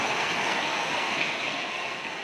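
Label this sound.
rain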